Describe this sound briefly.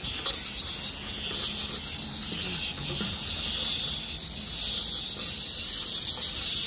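Chorus of cicadas buzzing steadily, a high continuous drone with no break.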